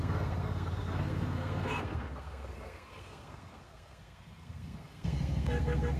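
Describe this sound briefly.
Riding a motorcycle in road traffic.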